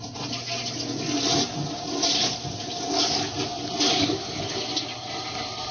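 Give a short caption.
Toilet flushing.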